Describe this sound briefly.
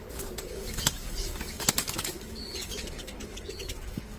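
Pigeons cooing.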